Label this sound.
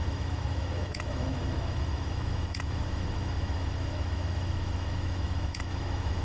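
computer mouse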